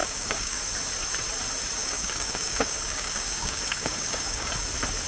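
Rainforest ambience: a steady high-pitched insect drone, with a few faint scattered clicks.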